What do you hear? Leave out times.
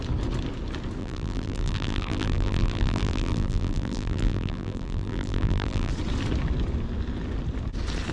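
Huffy Good Vibrations klunker bicycle ridden over rough ground at speed: wind buffeting the microphone with a steady low rumble, and constant clattering and rattling from the bike and tyres.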